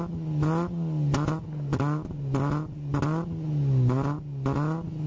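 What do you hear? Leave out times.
Citroën Saxo VTS four-cylinder engine held at about 3,800 to 4,000 rpm by the throttle alone, breathing through a BMC induction kit and a 2-inch Supersprint straight-through exhaust.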